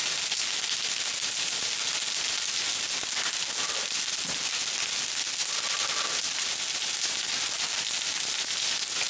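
Pad see ew (wide rice noodles and broccoli) frying in a nonstick pan: a steady high sizzle with many small crackles.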